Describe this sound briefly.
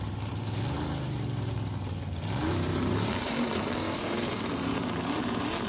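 Mega truck engines revving hard under load in a tug of war, their big mud tires spinning.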